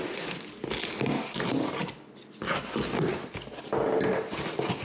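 Folding knife slitting the packing tape on a cardboard shipping box in a series of short scraping strokes, then the cardboard flaps pulled open and the plastic-wrapped contents crinkling.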